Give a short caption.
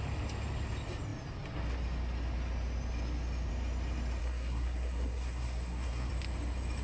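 Semi truck's diesel engine droning inside the cab at highway speed, with road noise.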